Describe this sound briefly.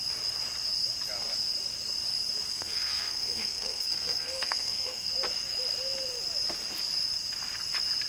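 Crickets chirping at night in one steady, unbroken high trill.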